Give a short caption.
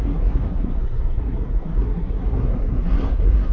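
Loaded lorry's diesel engine and tyre noise heard from inside the cab while driving, a steady low rumble.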